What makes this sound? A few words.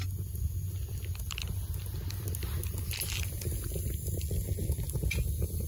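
wood fire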